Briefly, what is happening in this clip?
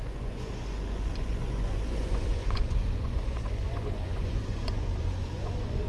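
Scott Aspect 940 mountain bike rolling over a paving-stone path: a steady low rumble of tyres on the pavers and wind on the helmet-mounted microphone, with a few light clicks.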